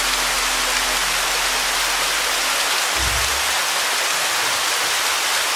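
Steady sound of falling rain, an even, unbroken hiss. A faint low hum fades out about halfway through, and a brief low sound comes just before three and a half seconds in.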